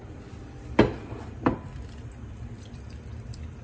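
Halved lemons squeezed by hand over a glass measuring cup, juice dripping into the glass. Two sharp knocks, one about a second in and a smaller one soon after.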